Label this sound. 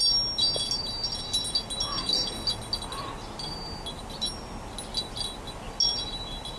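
chimes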